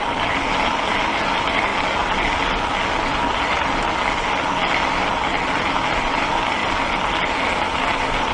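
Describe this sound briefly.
E-bike ridden uphill on asphalt under motor assist (turbo mode): steady tyre and wind noise with a faint steady whine.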